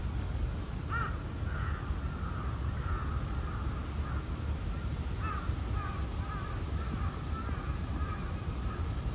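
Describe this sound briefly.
Crows cawing.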